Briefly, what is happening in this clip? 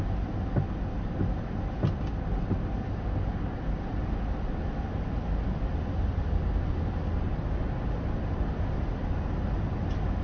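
Steady road noise heard inside a car's cabin: tyre and engine rumble on a wet road through a tunnel.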